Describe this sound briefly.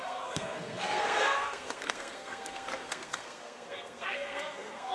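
Footballers shouting to one another across the pitch in an empty stadium.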